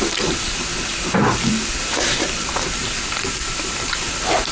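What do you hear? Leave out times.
Steady hiss from a wok of liquid heating over a charcoal stove, with scattered small crackles and clicks.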